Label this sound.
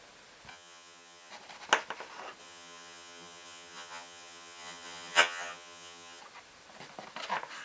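knife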